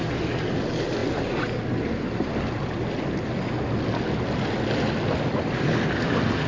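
Wind buffeting the microphone over the steady rush of water along the hull of a 1999 Carver 504 motor yacht under way.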